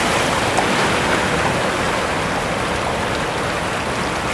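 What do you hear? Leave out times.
Sea surf washing in and foaming around shoreline rocks.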